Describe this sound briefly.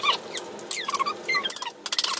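A small hammer tapping nails into a wooden kids' craft kit in quick light strikes, with repeated short high-pitched squeaks throughout.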